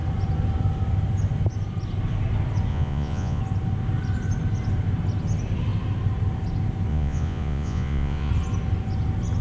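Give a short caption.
Long-tail boat engine idling with a steady low rumble and a thin, steady hum above it, the boat sitting still in the lock chamber.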